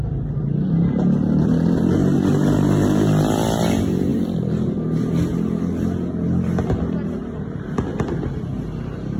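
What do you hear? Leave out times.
Aerial fireworks shells bursting over a crowd.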